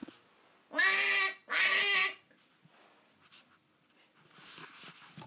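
Two loud comic honks in quick succession, each about half a second, made as a gag for someone's nose being honked. Softer rustling comes before and after.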